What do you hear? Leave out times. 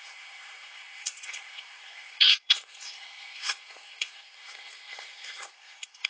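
TIG welding arc on a steel pipe joint.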